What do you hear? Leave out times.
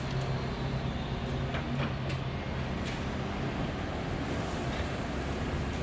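Heavy construction machinery running: a steady diesel drone with scattered clanks and knocks.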